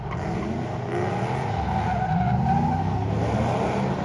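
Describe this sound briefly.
Pickup truck engines revving hard and falling back again and again while the trucks spin donuts, tyres squealing and skidding on the asphalt. The squeal comes and goes over the engine noise.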